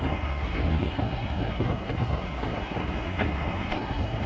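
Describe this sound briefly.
Diesel engines of heavy road-construction machines (a large road reclaimer, a compact track loader and a roller) running steadily.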